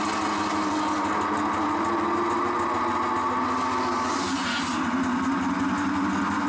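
A small engine running steadily at a constant speed, with a brief hiss about four seconds in.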